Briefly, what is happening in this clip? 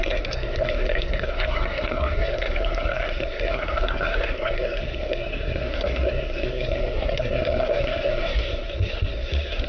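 Swimming-pool water heard through an underwater action camera: a steady hum with a few sharp knocks early on.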